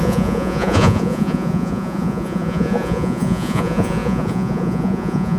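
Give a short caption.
Engine of a fence post-driver rig running steadily.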